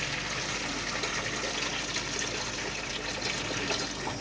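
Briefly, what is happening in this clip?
Kitchen tap running, filling a bowl with water.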